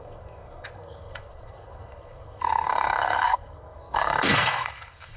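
An Eastern wild turkey gobbles loudly for about a second, about two and a half seconds in. Just over a second later a muzzleloading shotgun fires once with a sharp blast, the loudest sound.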